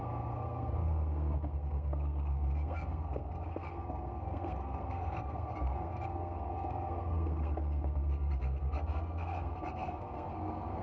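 ATV engine running under way, its pitch rising and falling a few times as the throttle opens and eases, with scattered clicks and rattles over it.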